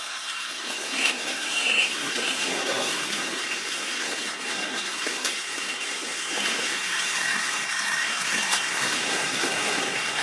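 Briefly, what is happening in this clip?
Engines of rail-mounted tie-gang track machines running as the machines travel along the rails.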